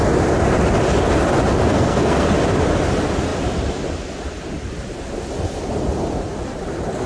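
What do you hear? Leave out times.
Ocean surf breaking on a sandy beach.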